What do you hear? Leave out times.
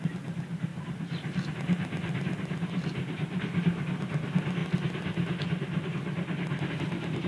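Steam-hauled passenger train running past.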